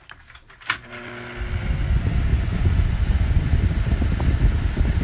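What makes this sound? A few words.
box fan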